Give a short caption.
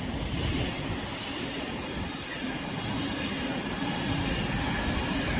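Intermodal freight train of container flat wagons running past at speed: a steady noise of steel wheels on rail, with a faint high wheel squeal over it.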